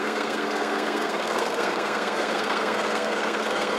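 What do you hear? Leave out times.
Rotary wire brush wheel scouring rust off a billhook blade clamped in a vise, with a noisy, uneven scrubbing.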